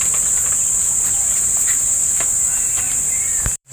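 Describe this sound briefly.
Steady high-pitched drone of insects.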